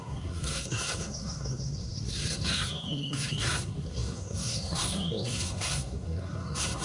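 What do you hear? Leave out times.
Hand float scraping over fresh cement plaster on a brick wall in repeated short strokes, a rasping rub with each pass as the render is smoothed.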